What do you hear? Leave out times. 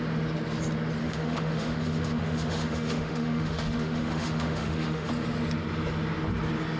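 A steady low mechanical hum with several overtones, with scattered light clicks and knocks of hand work on the fan belt and its pulleys.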